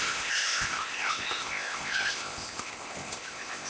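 Birds calling: a few short calls that rise and fall in pitch, mostly in the first half, fainter after, over a steady background hiss.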